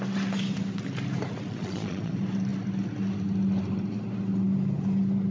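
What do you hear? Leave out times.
Inflatable vinyl pool float rustling and crinkling as it is handled, with whispering, over a steady low hum.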